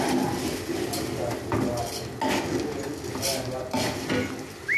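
A wooden spoon stirring raw rice and cooked beef in a metal pot: the grains rustle and the spoon scrapes the pot in a run of short strokes. A brief rising squeak comes near the end.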